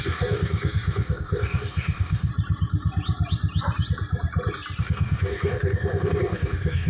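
Motorcycle engine idling with an even, rapid putter, about eight to nine beats a second, which briefly dips about four seconds in.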